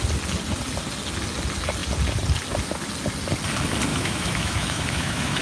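Bacon strips and seasoned beef burger patties sizzling on a hot Blackstone flat-top griddle: a steady hiss with scattered small pops.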